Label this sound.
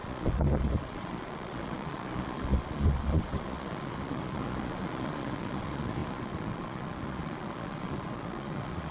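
wind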